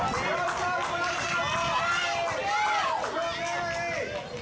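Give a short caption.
Several spectators' voices, mostly high-pitched, shouting and calling out over one another.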